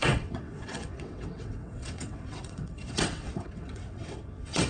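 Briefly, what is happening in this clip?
New bowtie emblem being pushed into a plastic front grille.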